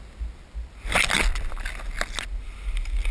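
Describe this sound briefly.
Leaves and brush rustling against the body-worn camera.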